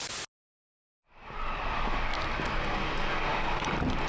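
A brief burst of TV-static hiss cuts out into a second of silence. Outdoor traffic noise then fades in, and keys jangle and click against a van's door handle near the end.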